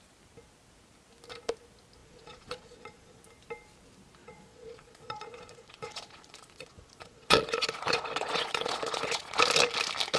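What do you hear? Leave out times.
Plastic piping bags crinkling as they are squeezed, and small slime charms, fruit slices and sprinkles pouring out and pattering and clinking into a glass dish in two dense bursts, with scattered lighter clicks and crinkles in between.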